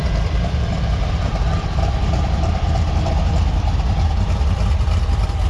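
Vehicle engine idling: a loud, steady low rumble.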